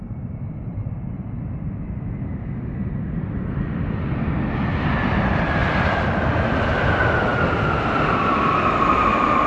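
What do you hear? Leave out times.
Jet engines of a Boeing 777 freighter on its landing rollout.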